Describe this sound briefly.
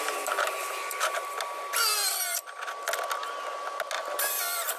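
Battery-powered Craftsman saw cutting a 2x6 board: a steady whine with many sharp clicks and cracks of the wood. The saw is weak at the job.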